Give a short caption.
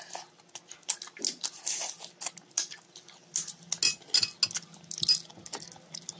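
Close-miked chewing of prawn curry and rice eaten by hand: irregular wet smacks and clicks of the mouth and teeth, with no rhythm.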